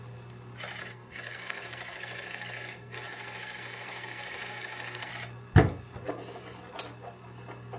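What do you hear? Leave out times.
Cordless water flosser spraying against the teeth.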